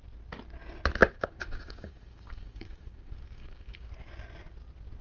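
A small lime wedge squeezed by hand over a bowl of soup: scattered soft, wet clicks and squishes, with a faint brief rush of juice about four seconds in.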